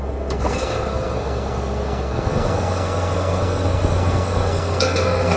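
John Deere 333G compact track loader's diesel engine running, with the hydraulic Reist Rotorake power rake spinning and biting into hard-packed topsoil. The engine note rises about two and a half seconds in and the overall sound gets louder as the rake digs in.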